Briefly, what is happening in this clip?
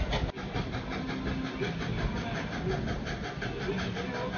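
A 1938 Baldwin steam locomotive pulling an open-car excursion train, heard from the passenger cars: a rapid, even beat over a steady rumble of the moving train.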